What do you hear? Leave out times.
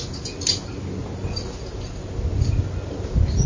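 Outdoor ambience.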